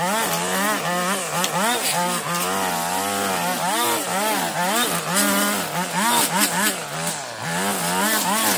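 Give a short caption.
Petrol strimmer cutting long grass, the engine revving up and down constantly as the throttle is worked.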